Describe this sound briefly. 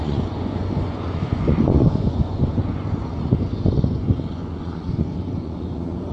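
Heavy truck's diesel engine running steadily under load as it pulls uphill, with a few sharp knocks and rattles.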